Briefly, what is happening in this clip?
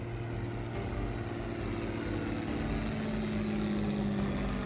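Single-engine propeller airplane flying overhead.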